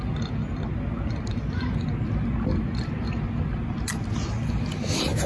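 A person chewing food quietly over a steady low background rumble, with a sharp click about two seconds in and a lighter click about three and a half seconds in.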